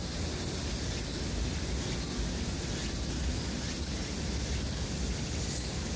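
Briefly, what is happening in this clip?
Insects trilling steadily in the forest, a dense high-pitched chorus that runs on without a break, over a low steady rumble.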